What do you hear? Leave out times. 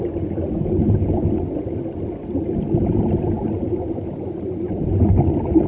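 Muffled underwater gurgle of air bubbles from scuba divers' exhaled breath, rising past the camera.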